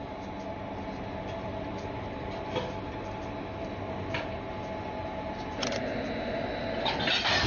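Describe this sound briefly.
Indian Railways electric locomotive running slowly during yard shunting: a steady hum with a few held tones and occasional sharp clicks.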